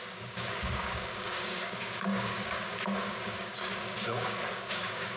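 Meeting-room background noise during a pause: a steady low hiss and murmur, with a brief low rumble about half a second in and about four short clicks or knocks in the second half.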